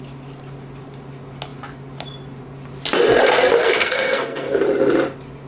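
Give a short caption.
Handling noise from a small laser-cut wooden toy cannon: a few faint clicks.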